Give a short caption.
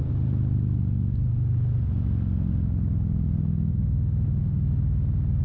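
Harley-Davidson CVO's V-twin engine running steadily under way, its pitch shifting a little up and down with the throttle, over a hiss of wind and road noise.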